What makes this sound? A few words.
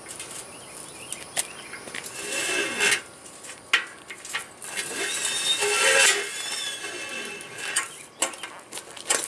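air hose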